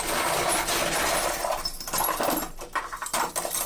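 A hand stirring and scooping a box full of small metal nuts, bolts, washers and clamps, which clink and rattle against one another in a dense run of jingles.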